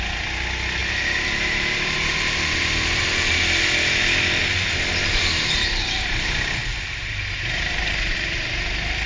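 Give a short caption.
Go-kart motor running under load while driving around the track: a steady low drone with a whine whose pitch rises and falls with speed through the corners.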